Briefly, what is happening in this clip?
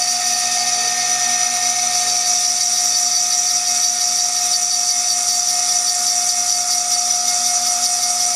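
High-speed CNC milling spindle whining steadily as a small, freshly sharpened cutter engraves the glass of a beer bottle.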